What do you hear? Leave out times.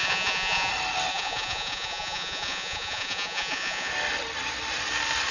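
DeWalt Atomic 20V brushless 4-1/2-inch cordless circular saw running at full speed and cutting all the way through a 3/4-inch plywood sheet in one long continuous cut.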